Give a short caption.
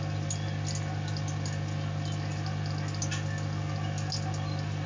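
Aquarium pump humming steadily, with scattered small ticks and pops of water dripping and bubbling in the tank.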